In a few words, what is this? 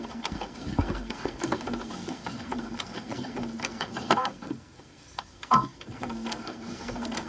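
sewing machine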